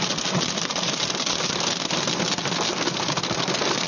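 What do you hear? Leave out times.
Heavy rain mixed with hail pelting a car's roof and windshield, heard from inside the cabin: a dense, steady patter of countless small impacts.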